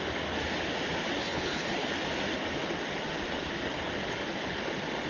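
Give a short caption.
Steady rushing of water pouring in over rocks at a pond's inlet.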